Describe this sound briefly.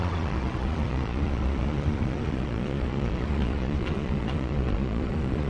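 Steady road traffic noise from a busy city street.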